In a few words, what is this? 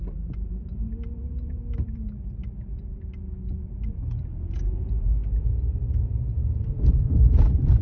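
crossing bell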